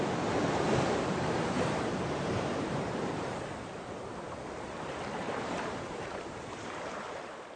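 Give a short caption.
Rushing, surf-like sound of waves washing.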